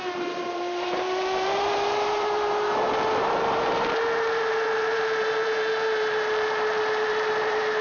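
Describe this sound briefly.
FPV drone's electric motors and propellers running with a steady pitched drone.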